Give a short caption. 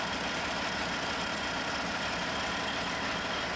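Detroit Diesel Series 60 inline-six diesel engine idling.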